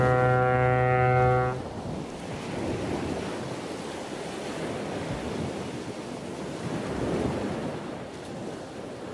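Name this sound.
ship horn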